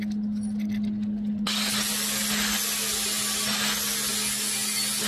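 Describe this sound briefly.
Angle grinder grinding down steel weld beads on a mower deck.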